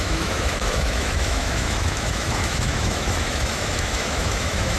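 Small fountain jets splashing steadily into a pool, an even watery hiss, with an uneven low rumble of wind on the microphone underneath.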